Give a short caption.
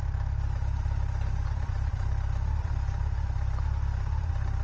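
Motorcycle engine idling steadily at a standstill.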